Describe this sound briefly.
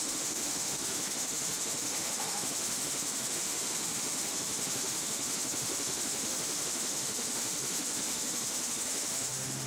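Eurocopter AS350 helicopter's Turbomeca Arriel turboshaft and main rotor running on the pad, a steady loud rush with a strong high turbine hiss, heard close beside the machine.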